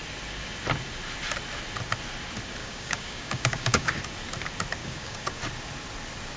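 Computer keyboard typing: irregular keystrokes starting about half a second in, bunched together around the middle, over a steady background hiss.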